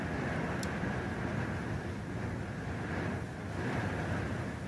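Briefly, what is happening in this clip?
Strong gusting wind buffeting the microphone as a steady low rumble, over choppy, whitecapped harbour water.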